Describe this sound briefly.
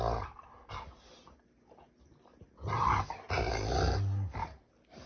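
Two Rottweilers growling and snarling as they play-fight, mouth-wrestling.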